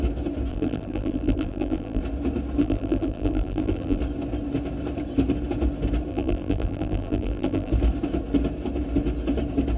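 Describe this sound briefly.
Railroad speeder (track motorcar) running steadily along the rails, its small engine holding an even, unchanging drone with a low rumble beneath.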